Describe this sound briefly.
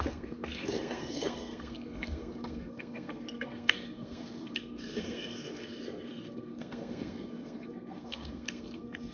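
Person slurping instant noodles from a frying pan with chopsticks.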